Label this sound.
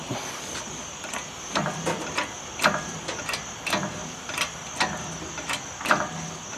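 engine hoist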